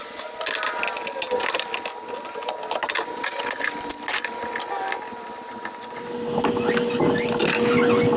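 Woodworking clamps being handled and set on a glued-up wooden scabbard: clusters of sharp clicks and clatters from the bar clamps and spring clamps, busiest near the end. A faint steady hum runs underneath and drops in pitch near the end.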